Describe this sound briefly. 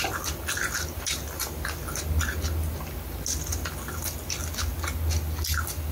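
Close-miked chewing and crunching of crispy battered fried chicken: a run of crunchy bites and chews.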